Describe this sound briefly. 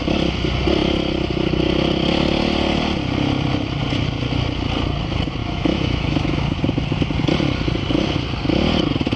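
Dirt bike engine heard from the rider's own bike, running hard and revving up and down with the throttle over a dirt trail.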